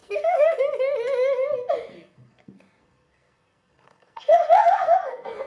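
A boy giggling in a high, rapidly wavering voice for about two seconds, then after a pause of about two seconds a second loud burst of laughter.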